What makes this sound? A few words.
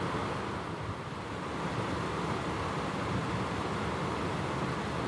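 small waterfall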